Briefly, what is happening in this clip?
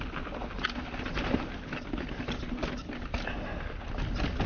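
Mountain bike riding down a dirt and rock singletrack: tyres rolling and crunching over the ground, with the bike rattling and clattering over bumps and rocks.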